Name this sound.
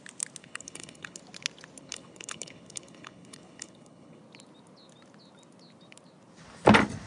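dripping water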